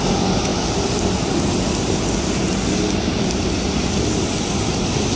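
Steady city street traffic noise, cars running along a multi-lane road with no distinct single event.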